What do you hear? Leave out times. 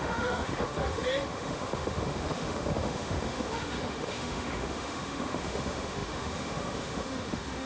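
Motorboat engine running underway, with wind buffeting the microphone and water rushing past the hull.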